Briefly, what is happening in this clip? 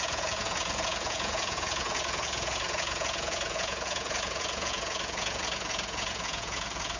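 Inline-six engine of a 1958 Ford truck idling with a fast, even valve-train clatter, the clackety of one valve whose lash was way out of adjustment.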